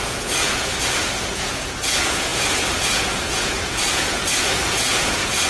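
A chimpanzee striking the steel bars of its cage: about five sharp metallic blows, spaced out at first and then about two a second near the end. The rhythmic banging is a stereotyped behaviour of a captive animal, a sign of zoochosis.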